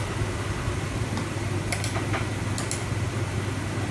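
A handful of faint, sharp clicks from computer input (mouse or keys), spaced irregularly, over a low steady hum.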